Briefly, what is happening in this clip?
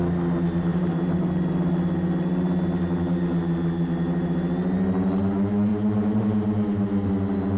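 The four brushless motors (MultiStar 2212 920kv) and 10x4.5 propellers of a 450-size quadcopter, heard from its onboard camera, running at a steady pitch.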